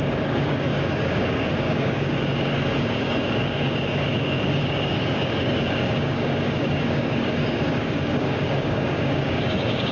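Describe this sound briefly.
Diesel engine idling steadily: a low, even hum with a thin, steady high whine above it.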